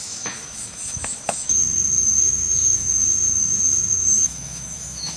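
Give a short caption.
Forest ambience: a steady high-pitched insect drone with scattered bird chirps, and a few faint taps from hands working wet clay. The background shifts abruptly several times.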